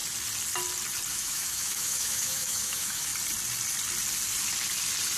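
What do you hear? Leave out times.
Boneless chicken pieces in a wheat-flour coating deep-frying in hot oil in a kadai: a steady, even sizzle. A metal slotted spoon stirs the pieces and lifts them, and there are a couple of light clicks.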